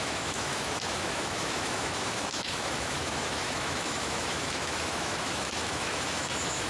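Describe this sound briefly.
Steady rain, an even hiss.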